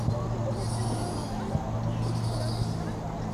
Roswell Rd, Marietta, GA, USA - East Cobb Park - Field
The edge of a park's playing field. There were some older children kicking around a soccer ball, and you can hear kids on the playground swing set to the left. A child can be heard playing the piano under the gazebo behind the recorder. It was a cool, sunny autumn day, and people were out walking and enjoying the weather.
Recorded with the unidirectional mics of the Tascam Dr-100mkiii.